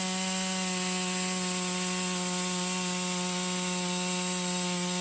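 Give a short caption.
Freshly rebuilt Huztl-based MS660-clone two-stroke chainsaw on its initial tune.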